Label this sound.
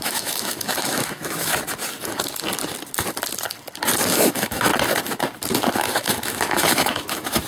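packaging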